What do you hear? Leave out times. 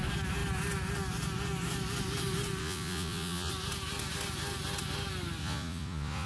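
Cruiser motorcycle engine running under way in a group ride.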